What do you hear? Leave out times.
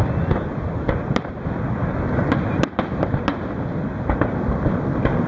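Fireworks display: aerial shells bursting in a continuous barrage, many sharp bangs and cracks over a steady low rumble.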